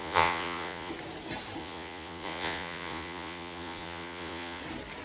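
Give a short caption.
A red tomato-and-pepper stew base frying in a pan on a gas stove and being stirred with a spoon, a steady frying sound with a few sharp clinks of the spoon against the pan.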